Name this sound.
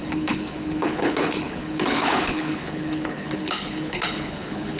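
metal parts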